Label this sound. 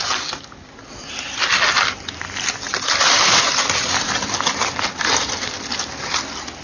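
dry leaves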